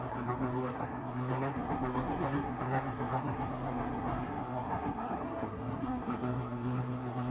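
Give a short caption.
Engine of a large custom-built off-road vehicle running at steady revs.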